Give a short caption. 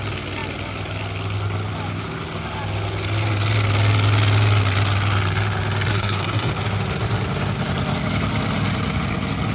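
Monster truck engine running and revving in a deep, steady drone that swells and eases.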